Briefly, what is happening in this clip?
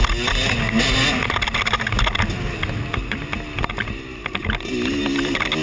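Dirt bike engine heard from an onboard camera at close range, revving up and dropping back over and over as the bike is ridden hard through the gears around a motocross track. Many short knocks and rattles from the rough ground are mixed in.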